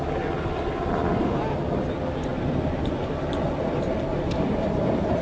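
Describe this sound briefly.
LCAC hovercraft running on the beach.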